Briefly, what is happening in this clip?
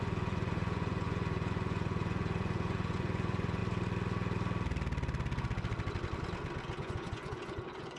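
A 301cc single-cylinder OHV Honda GX-clone engine on a DR stump grinder runs steadily on its first run after a carburetor replacement. It is burning off the fuel that had flooded its crankcase.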